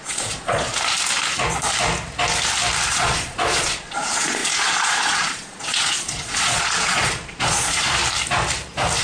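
Hands squeezing and kneading chopped Malabar spinach leaves into a thick gram-flour batter in a steel bowl: wet squelching and rustling in uneven bursts with short pauses.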